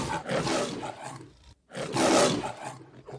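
Lion roaring twice, the MGM film-logo roar. The second roar starts about one and a half seconds in and trails off near the end.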